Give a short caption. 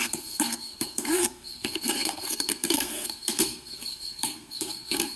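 Irregular scraping, tapping and clicking of a tool against the plastic air filter housing and a plastic trash can lid as a mouse nest of shredded shop towel is scraped out.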